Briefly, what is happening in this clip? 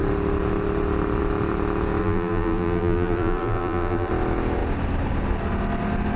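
Ducati Diavel's L-twin engine pulling under way at road speed, heard from the rider's seat.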